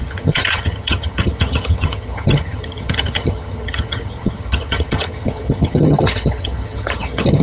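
Typing on a computer keyboard: irregular, uneven key clicks, with a short low rumble about six seconds in.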